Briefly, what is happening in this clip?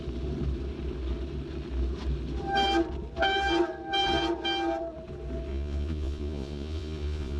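Wind on the microphone and tyre noise from a mountain bike riding along a snowy lane.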